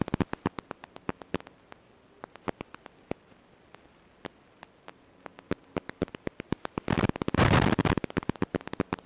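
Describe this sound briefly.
Crackling static from an analog FPV video receiver's audio.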